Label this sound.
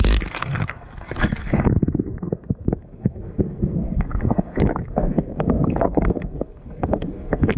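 water splashing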